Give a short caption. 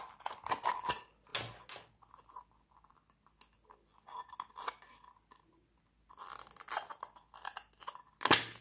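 Close handling noise of small rubber and plastic items being squeezed and pulled apart by hand.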